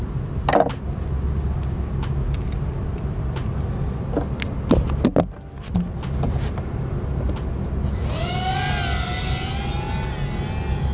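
A steady low rumble with a sharp knock about half a second in and a quick cluster of knocks around four and a half seconds in. About eight seconds in, the Eachine X73 micro quadcopter's motors spin up with a high whine that rises in pitch and then wavers.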